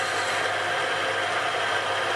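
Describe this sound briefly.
A few faint clicks.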